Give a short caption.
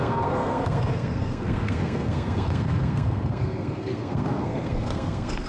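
Volleyball rally in a large indoor hall: the ball is struck again and again with sharp smacks.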